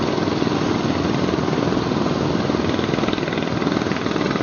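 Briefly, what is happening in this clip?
Engines of several wooden outrigger fishing boats running at speed under way, a loud steady drone.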